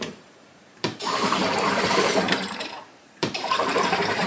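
SodaStream Spirit soda maker carbonating a bottle: CO2 gas hissing and bubbling through the liquid in bursts as the top is pressed. A brief burst comes right at the start, then two longer ones of about two seconds each.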